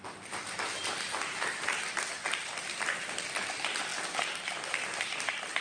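A group of preschool children clapping, dense and irregular applause that holds steady throughout.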